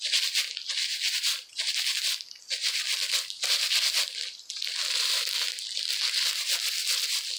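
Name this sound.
plastic gloves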